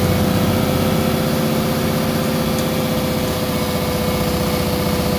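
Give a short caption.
Iveco Crossway bus under way, its engine and drivetrain running with a low rumble and a whine.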